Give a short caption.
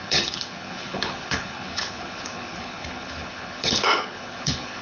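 Plates and cutlery clattering as food is served: a few sharp clinks and knocks.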